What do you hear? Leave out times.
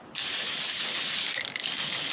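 Aerosol can of old spray-on gasket sealant hissing as a head gasket is coated: two short squirts.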